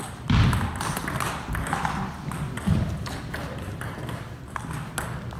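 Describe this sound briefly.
Scattered sharp clicks of table tennis balls bouncing on tables and off paddles, irregular in timing.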